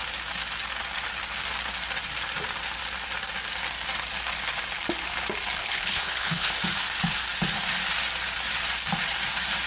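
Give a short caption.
Cabbage, onion and chicken-breast sundae sizzling in a nonstick frying pan as they are stir-fried with a spatula, with scattered taps and scrapes of the spatula against the pan.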